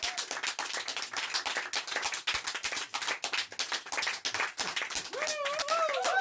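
A small audience clapping steadily, with a voice calling out over the applause near the end.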